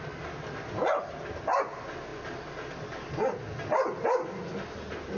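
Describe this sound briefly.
A dog barking in short single barks, about a dozen at irregular intervals, over a steady low background rumble.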